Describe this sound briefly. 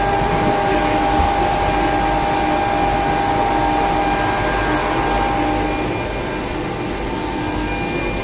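Steady whirring air noise of fans and ventilation inside an Airbus A380 fuselage.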